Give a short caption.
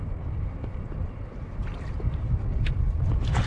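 Wind buffeting the microphone, a steady low rumble on an open kayak.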